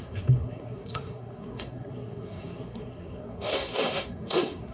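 Mouth sounds of eating a frozen Super Twist ice pop from its plastic tube: a few small clicks, then a loud slurping suck about three and a half seconds in and a sharp smack just after it.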